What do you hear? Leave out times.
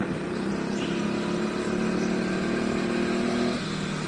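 Go-kart engine running hard on track, its pitch rising and falling as it accelerates and slows through the corners.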